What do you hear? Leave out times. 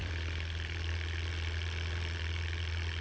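Light aircraft's engine and propeller running steadily at high power through takeoff and climb, with wind rushing past the outside-mounted microphone.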